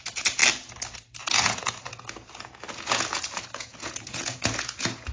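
Clear plastic wrapping around a journal crinkling and crackling as it is handled and pulled open by hand, in a dense, irregular run of crackles.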